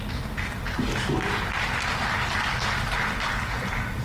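Scattered audience clapping in a hall, starting about a second in and fading away near the end.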